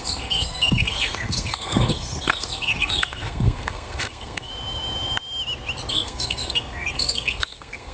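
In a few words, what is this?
songbird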